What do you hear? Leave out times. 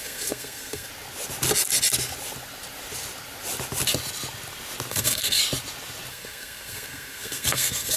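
Knife slicing sausage on a cutting board.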